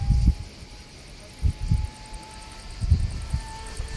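Electric RC pylon-racer model aircraft flying overhead: a faint, thin motor-and-propeller whine whose pitch slides slowly downward, dropping more steeply near the end as the plane passes. Three short low thumps about a second and a half apart.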